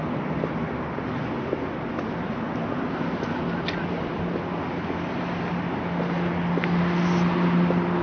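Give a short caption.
Town traffic heard from a hilltop: a steady hum of cars and engines below.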